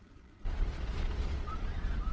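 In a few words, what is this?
plastic bag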